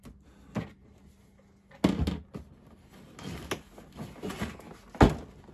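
A cardboard box being handled and opened: a short knock, then a louder stretch of cardboard scraping and rustling at about two seconds, and a sharp thump near the end.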